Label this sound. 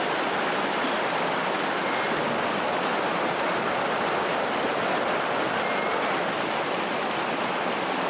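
creek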